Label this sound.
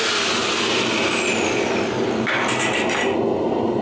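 hammer and anvil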